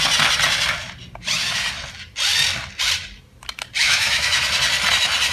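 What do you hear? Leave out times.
Small electric motor and plastic gears of a battery remote-control toy car whirring as it drives across a tile floor.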